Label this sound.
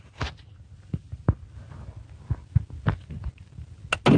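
rifle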